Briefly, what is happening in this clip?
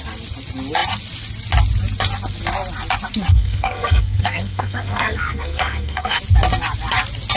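Chopped garlic sizzling in hot oil in a frying pan, with a metal spatula scraping and knocking against the pan as it is stirred, giving many sharp clicks over the frying.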